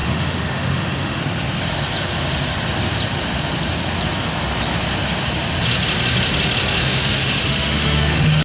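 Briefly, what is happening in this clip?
Steady low rumble of an idling vehicle engine.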